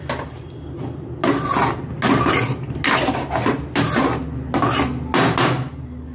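Steel ladle stirring thick paneer gravy in a metal kadhai, scraping and knocking against the pan in a dozen or so irregular strokes that stop about six seconds in.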